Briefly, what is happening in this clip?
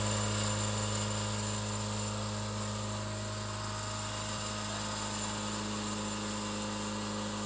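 Electric-motor-driven twin-lobe Roots blower of a bulker unloading system running steadily.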